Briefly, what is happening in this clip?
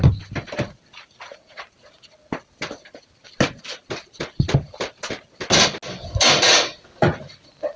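Gloved hands handling and wiping a plastic engine oil filler cap and its rubber O-ring on paper towels: a string of small clicks, rubs and rustles.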